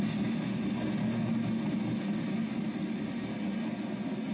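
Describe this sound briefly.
Steady rumble and roar of freight train coal gondolas rolling past, steel wheels on rail, with no horn or other distinct event.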